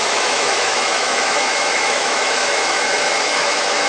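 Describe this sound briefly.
Handheld hair dryer blowing steadily on a canvas to dry wet acrylic paint, a continuous rushing of air with a faint motor whine.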